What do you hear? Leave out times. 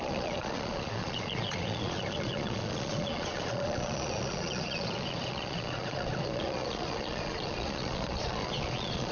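Steady high-pitched insect chorus.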